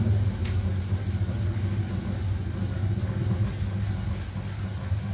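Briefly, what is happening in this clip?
Home-built popcorn machine running.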